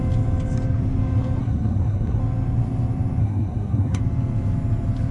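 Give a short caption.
John Deere combine running with its corn head, heard from inside the cab.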